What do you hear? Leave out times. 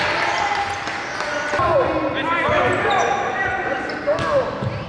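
Live basketball game sound in a large gym, echoing: rubber-soled sneakers squeaking on the hardwood court in short, high chirps, the ball bouncing in sharp knocks, and players' voices.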